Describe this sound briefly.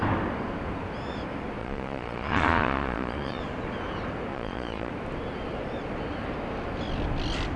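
Gulls calling, a run of short repeated cries over a steady low rumble of wind and harbour noise.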